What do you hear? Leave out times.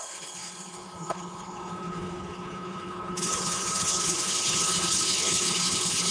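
Wood lathe running with a hand-held steel scraper rubbing against the outside of a spinning cherry bowl, a loud scraping noise over the motor's steady hum.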